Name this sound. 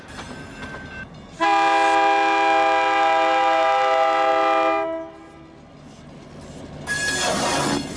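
train horn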